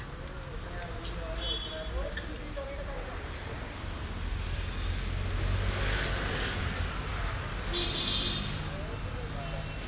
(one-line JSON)
{"title": "bangalor, karnataka, small street crossing", "date": "2011-02-15 15:32:00", "description": "traffic at a small street crossing in the early afternoon\ninternational city scapes - social ambiences, art spaces and topographic field recordings", "latitude": "12.91", "longitude": "77.59", "altitude": "920", "timezone": "Europe/Berlin"}